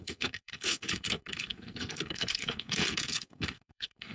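Stiff cardboard puzzle pieces being handled and pressed into place on a paper model ship: irregular light clicks and rustles, busiest a little past two and a half seconds in.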